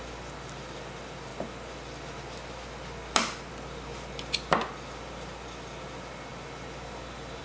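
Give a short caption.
A steady hum with a scattered handful of sharp knocks and clinks.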